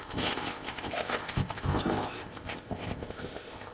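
Irregular clicks and rustling as a mesh bag of spiny lobsters is handled, the lobsters scrabbling against the bag and the deck, with a couple of brief faint squeaks.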